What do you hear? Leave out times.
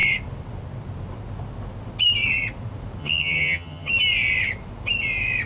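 Steller's jay giving six squawking calls.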